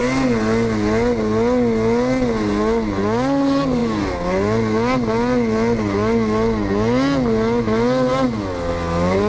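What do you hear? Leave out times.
Lynx Boondocker mountain snowmobile's two-stroke engine, heard from the rider's seat while riding through deep powder.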